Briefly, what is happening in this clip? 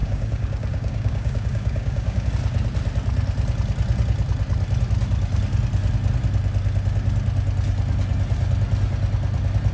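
Harley-Davidson CVO Street Glide's V-twin engine idling steadily with a rapid, loping low pulse.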